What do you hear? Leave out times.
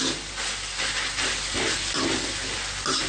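Chopped vegetables sizzling in a wok.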